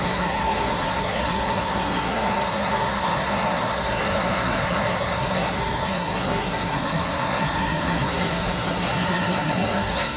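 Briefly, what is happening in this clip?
Everdigm truck-mounted concrete boom pump running as its hydraulic boom lifts and unfolds.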